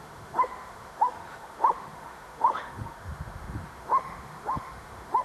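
A dog barking: seven short, sharp barks at uneven intervals, the first about half a second in and the last near the end.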